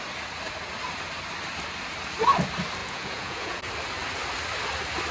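Steady heavy rain falling on corrugated metal sheeting, a dense, even hiss. About two and a half seconds in comes a short sound whose pitch falls.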